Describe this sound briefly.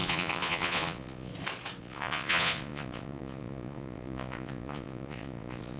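A deck of tarot cards being shuffled by hand.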